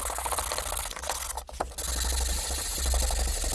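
Sandpaper rubbed by hand back and forth over a softwood board, the grit scratching on the wood as it smooths the chiselled surface. The strokes are short and separate at first, then run into a steadier rub, with a low hum underneath.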